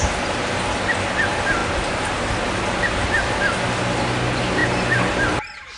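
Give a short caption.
Small birds chirping, short falling chirps often in pairs, repeating over a steady loud rushing noise.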